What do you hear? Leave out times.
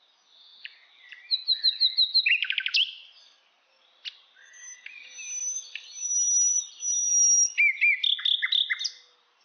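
Small songbirds singing: a string of varied chirps and short whistled phrases.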